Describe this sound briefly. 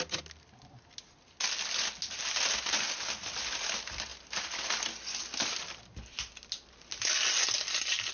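Kitchen tap running into a stainless steel sink in long bursts as leafy greens are rinsed under it, after a few short clicks and knocks of handling.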